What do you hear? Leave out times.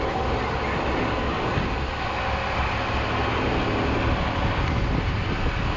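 Automated side-loader garbage truck driving along a street, its engine running steadily with road noise.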